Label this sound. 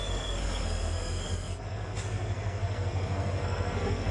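diesel locomotive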